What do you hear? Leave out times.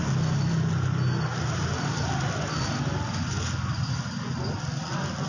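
Steady street traffic noise.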